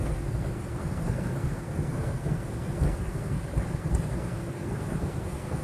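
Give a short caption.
Wind buffeting the microphone on a motorboat under way: a heavy, constantly fluctuating rumble over the steady drone of the boat's engine.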